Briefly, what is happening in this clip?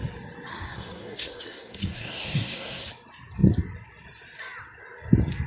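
Crows cawing in the distance, with dull low thumps.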